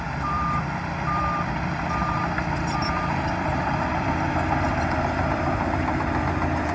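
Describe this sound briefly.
Heavy bulldozer's diesel engine running with a steady low drone.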